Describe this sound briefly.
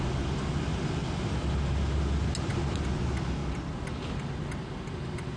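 A 1977 Plymouth Fury's engine idling steadily as a low hum, with the car standing still.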